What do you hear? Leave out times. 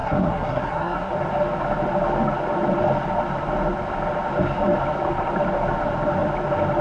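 Corsair F-24 MKII trimaran sailing fast in strong wind: steady rush of water along the hulls and wind.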